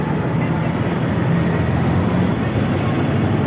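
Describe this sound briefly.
Busy street din of slow motor traffic and a crowd's voices.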